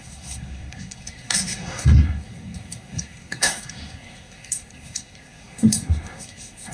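Scattered clicks and soft knocks of craft supplies being handled on a work table, with one heavier thump about one and a half seconds in and a double knock about five and a half seconds in.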